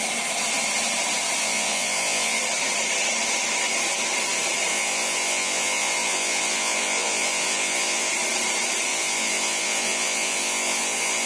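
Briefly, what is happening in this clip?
Sawmill band saw running and cutting timber: a steady, loud, high-pitched hiss with a constant whine that doesn't let up.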